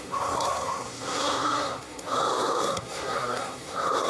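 A person breathing in and out close to the microphone, about one breath a second, over a steady faint hum.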